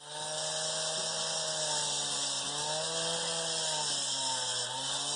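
Handheld two-stroke cut-off saw with a diamond blade cutting a precast porous concrete slab: a steady engine note whose pitch sags and recovers a few times as the blade works, over a harsh grinding hiss from the cut.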